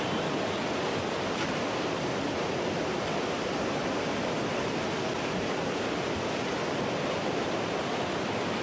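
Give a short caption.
Tsunami water rushing and churning over a shoreline wall.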